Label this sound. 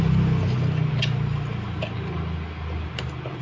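cooking pan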